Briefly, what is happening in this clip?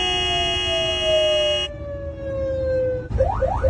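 Fire-truck mechanical siren winding down in a long falling wail.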